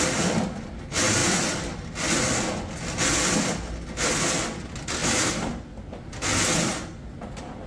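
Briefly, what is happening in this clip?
Motorised drain-snake machine running, its spinning steel cable pulled back out of the drain line by gloved hands.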